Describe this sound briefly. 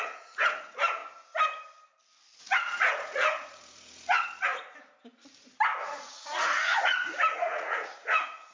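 Rough collie barking at a radio-controlled toy car.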